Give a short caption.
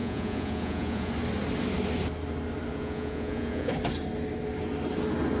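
Diesel engine of a truck-mounted concrete boom pump running steadily under load.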